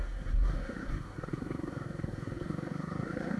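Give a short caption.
Dirt bike engine running over a rough trail, its revs rising and falling, with occasional thumps from the bumps.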